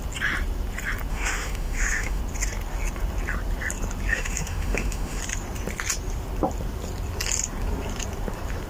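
A cat chewing on a scrap of meat and bone: a faint run of short, crisp chews, about two a second, with an occasional sharper click.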